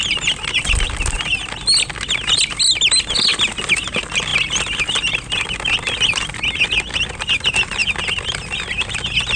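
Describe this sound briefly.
Many baby chicks peeping continuously, a dense overlap of short, high, downward-sliding cheeps.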